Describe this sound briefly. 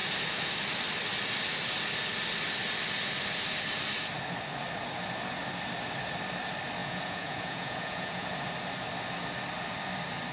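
F-16 fighter jet engines running at idle during hot-pit refuelling: a steady high whine over a loud hiss.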